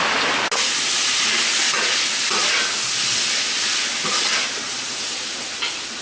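Running water outdoors, then, from under a second in, the steady hiss of a wood-fired kitchen stove at work, broken by a few sharp crackles.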